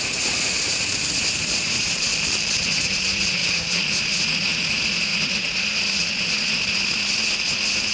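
KTM 690 Duke's single-cylinder engine running at steady revs on track, heard from a camera mounted on the bike under heavy wind rush. The engine pitch dips and recovers briefly about three and a half seconds in.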